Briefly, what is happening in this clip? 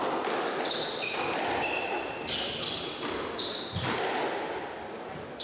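Squash rally: the ball is struck by rackets and smacks against the court walls again and again, echoing in the enclosed court, while shoes give short high squeaks on the wooden floor.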